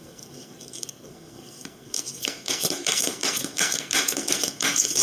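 A deck of large oracle cards being shuffled by hand: a quick run of crisp card clicks and flicks starts about one and a half seconds in and lasts about three seconds.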